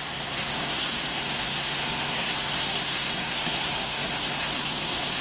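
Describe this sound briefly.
ICS 823 hydraulic chainsaw with a diamond chain, water-fed, cutting through a concrete block: a loud, steady grinding.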